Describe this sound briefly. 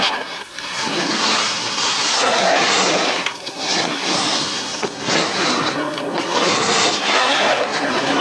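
Skateboard wheels rolling on concrete, a continuous rough roar that briefly dips several times.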